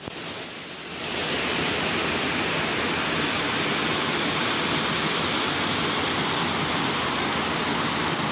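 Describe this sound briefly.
Water pouring over a low concrete dam spillway.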